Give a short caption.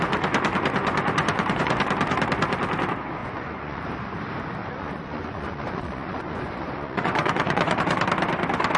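Rapid automatic gunfire in long bursts.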